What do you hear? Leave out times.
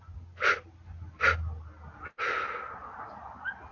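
A woman exhaling in 'bump breathing', the out-breath of 4-7-8 breathing.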